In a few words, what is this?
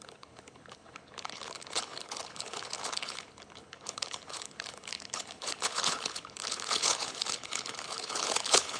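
plastic wrapper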